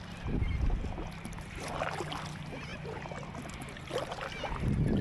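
Water and wind noise around a kayak under way, over a steady low hum, with louder swishes about half a second in and again near the end.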